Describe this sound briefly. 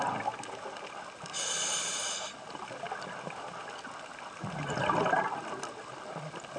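Diver breathing through a scuba regulator underwater.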